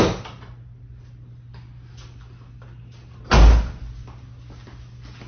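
Two heavy door slams about three and a half seconds apart, the second louder and deeper.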